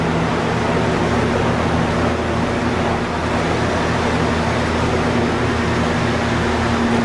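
Steady mechanical hum and rushing noise of running workshop machinery, with a low hum that grows stronger near the end.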